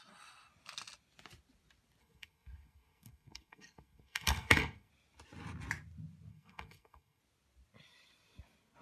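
Handling noise of small model airplanes being picked up and moved about on a wooden surface: scattered clicks and light knocks, the loudest a close pair of knocks about four seconds in.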